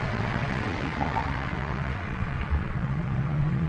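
Steady low hum with an even hiss underneath, a constant background drone.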